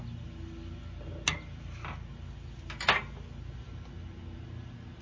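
Two sharp clicks of a knife blade against a ceramic plate while cutting a cherry tomato, about one and a half seconds in and again a second and a half later, over a steady low hum.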